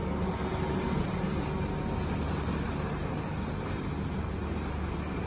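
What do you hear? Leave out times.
Car ferry's engines and propellers running as it pulls away from the quay: a steady low drone with humming tones that swell and fade, over churning water.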